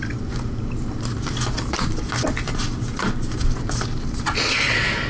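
A stack of Pokémon trading cards being handled and flipped through: soft card-on-card sliding, a few sharp taps as the cards are knocked square, and a brushing swish about four and a half seconds in.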